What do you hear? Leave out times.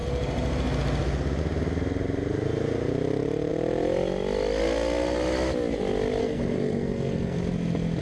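Suzuki GS500's air-cooled parallel-twin engine running through a Dominator GP I aftermarket exhaust at low, steady road speed, with a few brief rises in revs.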